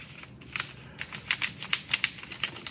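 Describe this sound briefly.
Chalk pastel being smudged into drawing paper with quick back-and-forth rubbing strokes, coming in runs with short pauses between them.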